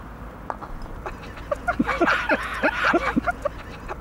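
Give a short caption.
An animal calling.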